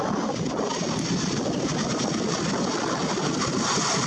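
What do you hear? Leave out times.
Jet engine noise from an Airbus A330-200F freighter touching down on a wet runway, mixed with wind buffeting the microphone.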